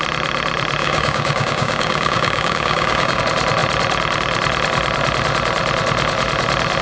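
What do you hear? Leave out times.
Brother PQ1500SL straight-stitch sewing machine stitching through a quilt sandwich during free-motion quilting.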